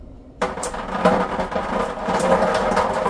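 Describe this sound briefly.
Pressure being let off a whole-house water filter housing.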